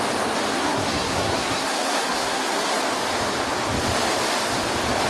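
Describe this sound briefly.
Heavy storm surf from a tropical storm breaking on a beach.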